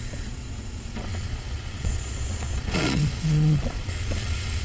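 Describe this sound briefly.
Electrical sparking at a wall outlet: a crackling, sizzling hiss over a steady electrical hum.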